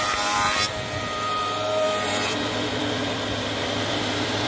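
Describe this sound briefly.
Woodtech FSM5020C four-side moulder running, its cutterheads planing and profiling a wooden board with a loud, dense cutting noise.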